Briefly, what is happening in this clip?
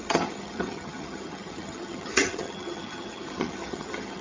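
A silicone spatula knocking against a plastic bowl while folding whipped cream: a few sharp clicks at uneven intervals.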